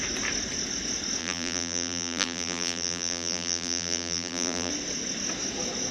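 Crickets chirping, a steady high-pitched pulsing trill, with a few faint clicks, the sharpest about two seconds in.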